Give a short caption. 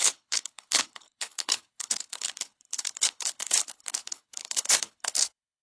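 Velcro hook-and-loop strap being slowly peeled off a wide Velcro strap: crunchy, crackling ripping.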